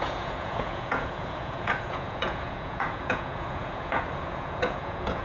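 Metal ladle clinking against the side of a metal cooking pot while stirring, a sharp clink every half second to a second.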